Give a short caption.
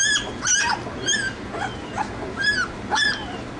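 Young German Shepherd puppies squeaking and whimpering as they nurse.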